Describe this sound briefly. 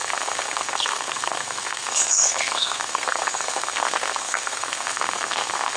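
Steady outdoor forest ambience: a dense, fine crackling patter.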